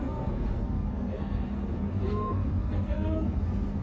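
Scattered voices over a steady low rumble with a constant hum.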